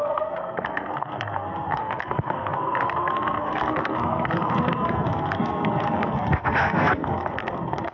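Sur-Ron electric dirt bike's motor whining and rising slowly in pitch as the bike gathers speed, over the hiss of tyres on a wet road. Many sharp ticks of raindrops hit the camera, and a brief louder rush comes about seven seconds in.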